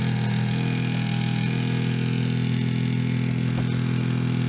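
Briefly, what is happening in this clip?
Refrigerator condenser fan motor running with a loud, steady rumbling hum. The plastic fan is loose on its worn motor, which the repairer takes for a shot fan bearing.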